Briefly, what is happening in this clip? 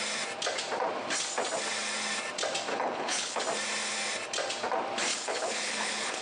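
Automatic syringe labeling machine running.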